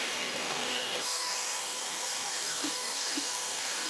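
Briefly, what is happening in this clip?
Electric mixer running steadily, its beaters whipping heavy cream toward soft peaks.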